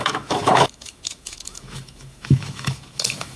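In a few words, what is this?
plastic packaging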